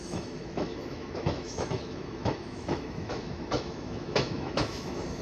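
Wheels of a DEMU passenger train clicking over track joints as it runs into a station, heard from the coach doorway over a steady rolling rumble. The clicks come unevenly, a few a second, and the running noise grows quieter toward the end.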